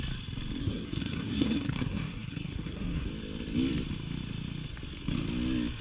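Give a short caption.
KTM 300 two-stroke dirt bike engine revving up and down over and over as it is ridden hard through a trail section.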